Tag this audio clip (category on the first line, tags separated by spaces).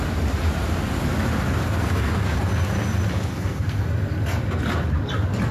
Sound effects > Vehicles
transportation bus